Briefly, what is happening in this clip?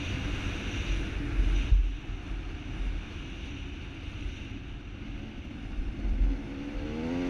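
Enduro dirt bike engine heard from a helmet camera.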